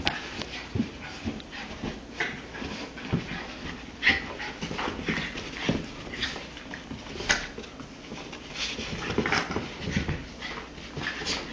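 A basenji puppy and a Shih Tzu–Yorkie mix play-fighting: a rapid string of short dog vocal sounds with panting, mixed with scuffling of the wrestling dogs.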